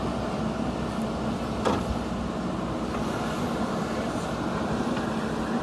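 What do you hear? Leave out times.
JCB 3DX Super backhoe loader's diesel engine running steadily under load while its backhoe arm digs.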